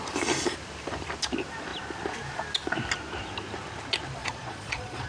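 Eating sounds: a metal spoon and fork clinking sharply against a plate several times, with a short slurp about half a second in and chewing between.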